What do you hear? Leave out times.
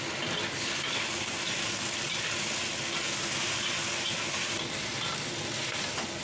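A pork and vegetable stir-fry sizzling in a hot pan, with a stirring utensil repeatedly scraping and clicking against the metal.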